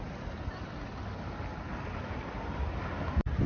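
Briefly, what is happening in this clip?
Steady wind rumbling on the microphone over the wash of the Gulf surf.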